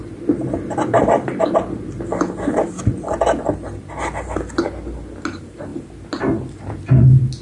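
Close-mouthed chewing of chocolate sweets: soft, irregular wet clicks and small crackles. Near the end there is one brief, louder, low mouth sound.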